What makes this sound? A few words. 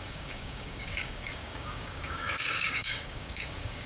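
hand tool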